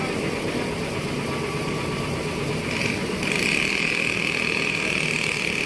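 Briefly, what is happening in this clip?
Heavy diesel container truck's engine running under load as it climbs a steep hairpin bend.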